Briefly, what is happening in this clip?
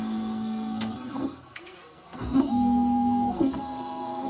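MakerBot 3D printer's stepper motors whining as they drive the extruder carriage.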